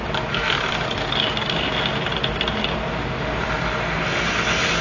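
Handheld battery-powered milk frother whirring in a glass of thick green shake, with scattered small clicks.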